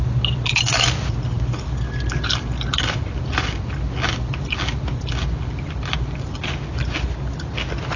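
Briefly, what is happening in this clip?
A person biting and chewing crunchy tortilla chips close to the microphone.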